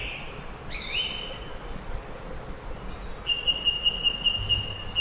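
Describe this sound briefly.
A songbird singing in short phrases of clear, repeated whistled notes, including a rapid trill and some high upslurred notes, with pauses between phrases, over a steady background hiss.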